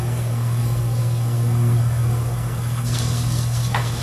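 Steady low hum, with two faint clicks about three and four seconds in.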